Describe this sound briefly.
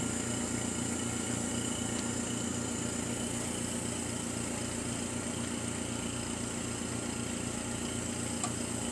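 Steady electrical and fan hum from a powered-up Karl Suss MJB3 mask aligner setup.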